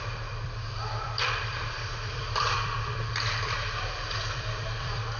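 Hockey game play: several sharp clacks of sticks and puck, about one and a half, two and a half and three and a half seconds in, over a steady low hum.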